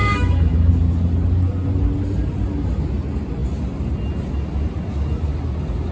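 Subway train running with a steady low rumble, and a brief high-pitched squeal just after the start.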